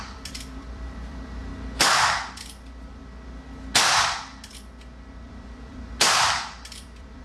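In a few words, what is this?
revolver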